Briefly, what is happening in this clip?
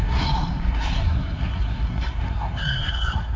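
Diesel locomotives, a GP38-2 among them, rumbling as they creep at low speed. Short high-pitched wheel squeals and several sharp clicks come through as the wheels pass over the curved turnout.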